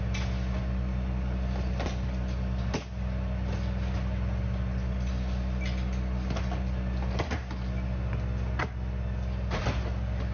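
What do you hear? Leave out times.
A steady low machine drone, with scattered knocks and thuds as suitcases are slid and set down on the floor of an aircraft's cargo hold.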